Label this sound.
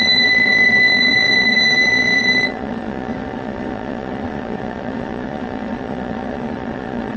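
inverter beep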